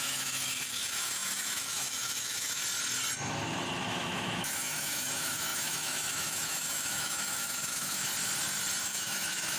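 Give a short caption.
Jointer-planer cutterhead planing a narrow strip of wood, a loud, steady, hissing cutting noise.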